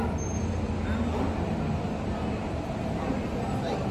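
Steady low rumble of a Boeing 737's jet engines at taxi power as the airliner rolls past, with faint voices of people in the background.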